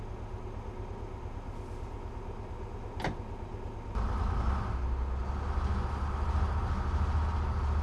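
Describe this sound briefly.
Detroit Diesel 6-71 two-stroke diesel engine of a 1948 GMC Silversides bus running while the bus is driven, heard from the driver's cab as a steady low rumble.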